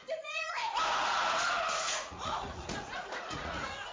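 Several people yelling and screaming at once. A short yell swells into one loud, sustained outburst lasting over a second, followed by a run of low thuds.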